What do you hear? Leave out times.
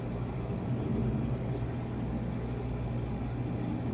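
Water running steadily over a low, even hum.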